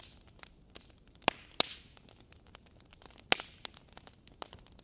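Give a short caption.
Crackling fire: irregular sharp pops and snaps over a steady low hiss, with a few louder pops scattered among the small crackles.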